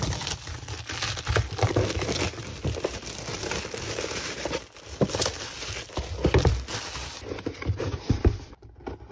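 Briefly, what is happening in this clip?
A cardboard shipping carton being opened with a box cutter and by hand: packing tape slit and torn, paper crinkling, and cardboard scraping and rubbing, with a few sharp knocks as the box is handled.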